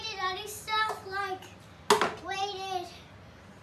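A young child's high-pitched voice in short vocal phrases with no clear words, interrupted about two seconds in by one sharp smack, the loudest sound.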